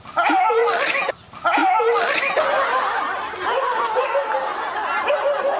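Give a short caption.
Laughter, snickering and chuckling in long runs.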